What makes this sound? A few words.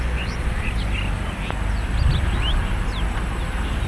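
birds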